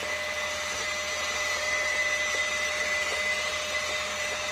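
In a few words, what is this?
turntable motor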